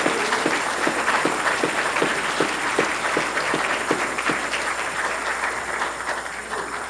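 Congregation applauding: a dense patter of hand claps with a steady beat of about two to three claps a second running through it, fading out near the end.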